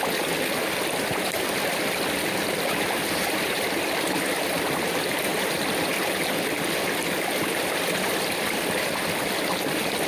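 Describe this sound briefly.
Small stream running steadily, with a couple of faint ticks.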